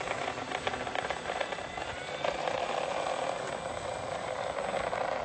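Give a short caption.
Simulated warplane engine sound from an ESS-Air sound unit in a flying RC P-47, coming out rough and crackly, as if breaking up, which the pilots take for abnormal. A thin steady high tone sounds throughout.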